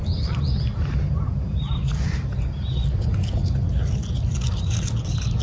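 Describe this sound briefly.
Cat chewing and tearing at grass blades, a string of short crisp crunching bites.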